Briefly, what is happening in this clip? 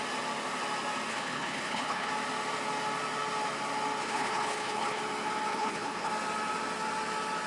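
John Deere 7260R tractor's six-cylinder diesel engine running steadily under load while pulling a seven-furrow plough through the soil.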